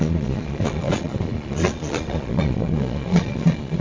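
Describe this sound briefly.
Passenger train running, heard from the open doorway of a coach.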